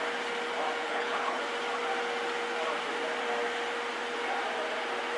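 Steam train standing at a platform: a steady hiss with one constant hum tone running underneath, with no change or sudden sound.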